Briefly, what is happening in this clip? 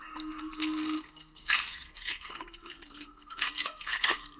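Trading cards being handled: short spells of rustling and sliding scrapes with a few light clicks.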